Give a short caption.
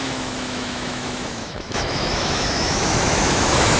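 A radio-controlled model airplane's propeller drone, heard from on board, drops in pitch as the throttle comes back.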